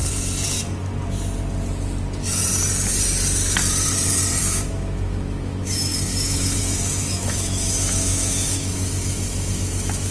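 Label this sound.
robot motor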